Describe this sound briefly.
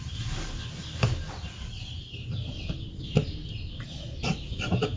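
Bird calls, like clucking fowl, run steadily in the background. Sharp clicks and taps from handling the amplifier board and soldering tools come several times.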